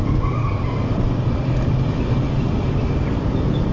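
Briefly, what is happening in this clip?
Steady low rumble of wind buffeting the microphone and tyre noise from a bicycle riding along a paved road.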